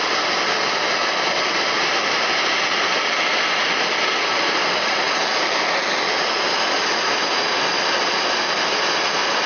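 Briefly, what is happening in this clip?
Handheld gas torch burning with a steady hiss, its blue flame heating a copper ring terminal so that solder melts into the crimped battery cable.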